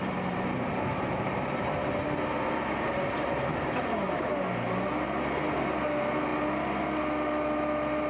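Case 580 backhoe loader's diesel engine running steadily while the machine works, its pitch dipping briefly about halfway through and then coming back up.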